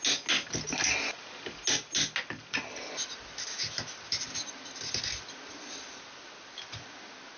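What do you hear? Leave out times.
Ratchet wrench clicking as the cylinder head bolts of a Briggs & Stratton Quantum engine are tightened.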